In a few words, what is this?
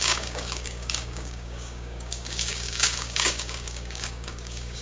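card pack wrapper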